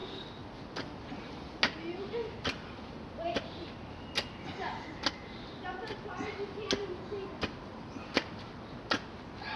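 Garden hoe tines striking the soil in steady strokes as a furrow is drawn: a sharp click about every three-quarters of a second, a dozen in all.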